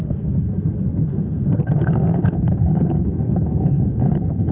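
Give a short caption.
A motorboat's engine running steadily under way, a low continuous rumble with water washing along the hull.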